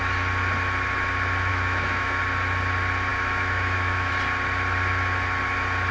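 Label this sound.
electrical hum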